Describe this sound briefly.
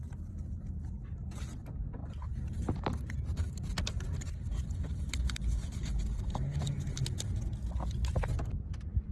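Metal tools and small parts clinking and rattling during work in an engine bay, with a few sharper clicks, over a low steady rumble.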